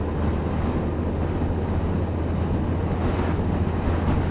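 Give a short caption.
Suzuki GSF1250 Bandit's inline-four engine running steadily while riding, under wind rush on the microphone.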